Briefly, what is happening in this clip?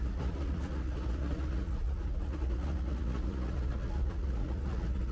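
Bus engine running steadily under road and tyre noise while the bus drives along a highway, its pitch shifting slightly a few times.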